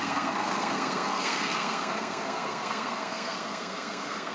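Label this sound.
truck engine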